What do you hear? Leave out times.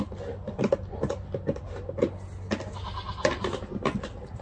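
Cane Corso tugging and hanging on a rope-hung rubber tyre.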